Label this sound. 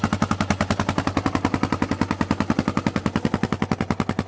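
motorcycle engine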